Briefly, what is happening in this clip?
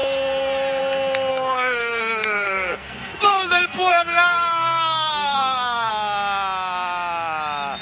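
Football TV commentator's goal call: a shout falling in pitch.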